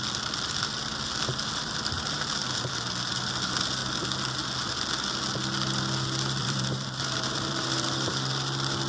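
Car driving on a rain-soaked road, heard from inside the cabin: a steady engine hum over a continuous hiss of rain and tyres on wet tarmac. The engine note grows louder and steadier about halfway through.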